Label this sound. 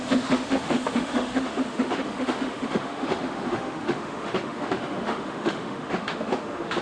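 steam locomotive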